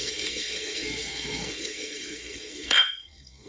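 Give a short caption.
Melted butter sizzling in a stainless steel pot.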